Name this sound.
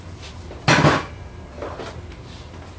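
drill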